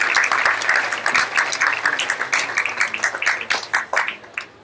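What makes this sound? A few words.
applause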